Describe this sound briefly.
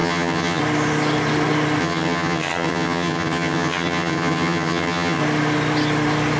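A 1988 Samsung microwave oven running with a mercury vapor light bulb inside: a steady electrical hum.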